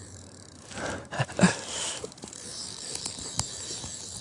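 Rustling and a few sharp knocks from about a second in, as an angler steps through dry reeds at the water's edge to net a hooked carp.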